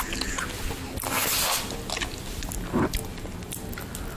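Close-miked biting and chewing of a frosted cupcake: soft, moist mouth sounds with scattered small clicks and smacks.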